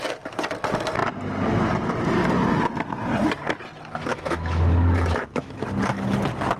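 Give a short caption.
Skateboard wheels rolling on rough concrete, with many sharp clacks of boards and metal trucks hitting the pavement and a concrete ledge as skaters try ledge tricks.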